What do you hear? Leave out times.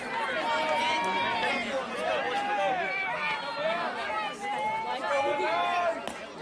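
Many voices of spectators and players talking and calling out at once, overlapping in a steady babble.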